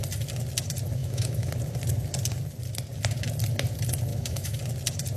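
Wood fire in a fireplace crackling: irregular sharp pops and snaps over a steady low rumble of the flames.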